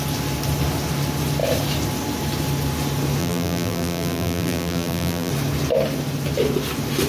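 Sliced taro root frying quietly in a pan over a gas burner: a steady low hum and hiss, broken by a few light spoon clinks as salt is spooned in. The sharpest clink comes about five and a half seconds in.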